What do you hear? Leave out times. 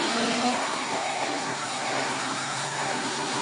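Countertop blender mixing a thick flour-and-water pie batter.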